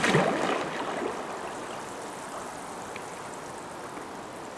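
Spray thrown up by an underwater firecracker blast falling back onto a pond, splashing down and fading out within about the first second and a half, then faint outdoor quiet.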